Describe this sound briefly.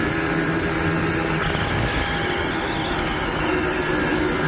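1986 Polaris Scrambler 250 three-wheeler's two-stroke engine running while under way, with wind rush.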